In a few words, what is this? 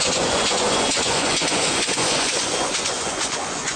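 steam train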